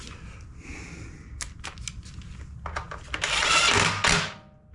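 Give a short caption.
Small nuts and a socket clicking as they are handled.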